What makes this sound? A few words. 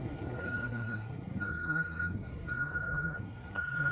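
reversing beeper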